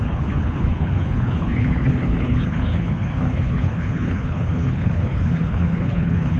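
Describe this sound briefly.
Steady low rumble of airport ground traffic and aircraft engines.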